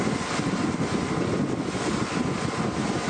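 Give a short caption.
Motorboat engine running steadily under way, with a constant hum, and wind buffeting the microphone.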